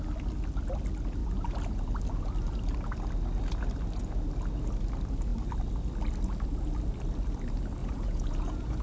Soundscapes > Nature
AMBSwmp Lake Water Lapping at Rocks with Surrounding Fauna HushAndHarmony
Very beautiful park. Plenty of bird sounds with a constant calm lapping of water on the rocky shore. #09:24 - Weird Sound! #09:40 - Weird Rumble! #10:00 - Bird Call 2 (DST), again #14:05 - Bird Call 7 (DST) #14:19 - Bird Call 7 (DST), again #17:54 - Bird Call 8 (DST) #18:03 - Edward the Fly #22:12 - Bird Calls Mix
field-recording, waves